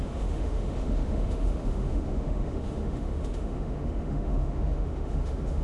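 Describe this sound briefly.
Car cabin noise on a slow uphill drive.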